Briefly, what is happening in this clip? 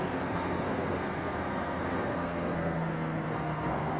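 Kawasaki KLX125's single-cylinder four-stroke engine running steadily while riding downhill, mixed with steady wind rush on a helmet-mounted external microphone that is wrapped in tissue instead of a foam windscreen.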